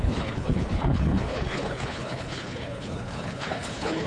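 Wind buffeting an outdoor microphone, a low rumbling roar that is heavier in the first second or so, with faint indistinct voices beneath it.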